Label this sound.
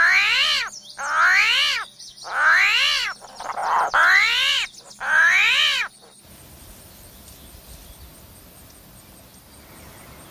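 animal call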